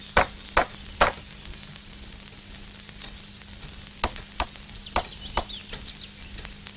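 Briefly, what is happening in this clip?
Hammer strikes on wood, in short runs of three to five blows.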